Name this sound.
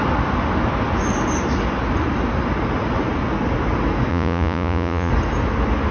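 bird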